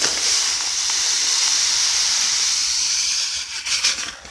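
Granulated tapioca pouring from a plastic packet into a glass dish of water: a steady hiss of falling pellets that thins to a scattered patter and stops about four seconds in.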